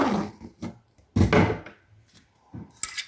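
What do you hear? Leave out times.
Handling noise on a tabletop: a run of about six knocks and bumps as drawing tools are moved about.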